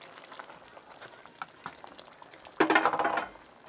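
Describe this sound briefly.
Large aluminium pot of meat boiling, with a wooden spatula stirring through it and clicking against the pot.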